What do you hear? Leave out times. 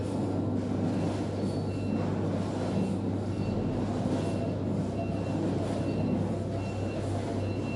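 Brussels sprout packing line running steadily: conveyor belts and bagging machinery with a constant low hum.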